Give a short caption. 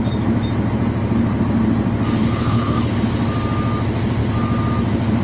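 Cummins ISC diesel engine of a NovaBus RTS transit bus idling steadily, heard from inside the bus.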